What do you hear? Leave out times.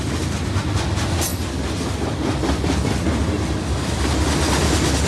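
Freight train rolling past at close range, its cars rumbling and clacking over the rail joints with brief high wheel squeals.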